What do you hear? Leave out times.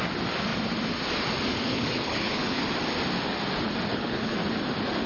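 Loud, steady rush of airflow over a wing-mounted GoPro's microphone on a tandem hang glider in flight, with a faint low hum that slowly rises and falls in pitch.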